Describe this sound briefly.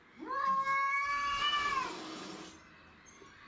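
Cats fighting.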